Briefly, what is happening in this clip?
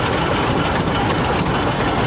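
Coal-fired steam traction engine working along under steam, a steady mechanical clatter of its engine and gearing.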